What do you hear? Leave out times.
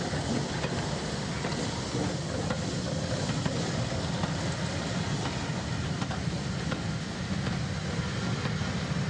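Steam locomotive pulling away with a train.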